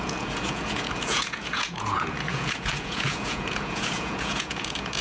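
Plastic blister packaging of a Pokémon trading card pack being worked at by hand to get it open, crinkling and crackling with irregular snaps and rustles.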